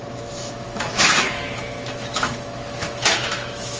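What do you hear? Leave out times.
Snack vending machine's pickup flap knocking and clattering several times as an arm reaches into the bin, over a steady low electrical hum.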